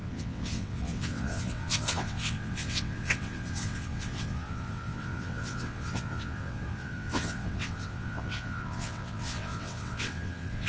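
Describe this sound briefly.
Outdoor background.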